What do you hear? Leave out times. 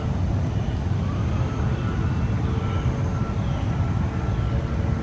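Steady low outdoor rumble, with faint thin high tones held above it and a few faint sweeping calls.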